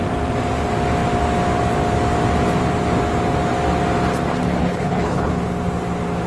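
Jet airliner engines running, a steady rumble with a held whine.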